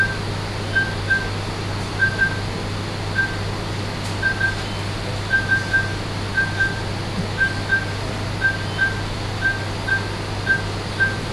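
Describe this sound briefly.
A patient monitor beeping with the heartbeat.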